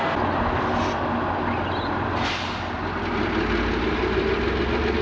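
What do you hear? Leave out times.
Heavy rail track-maintenance machinery running steadily.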